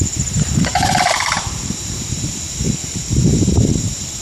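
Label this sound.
crane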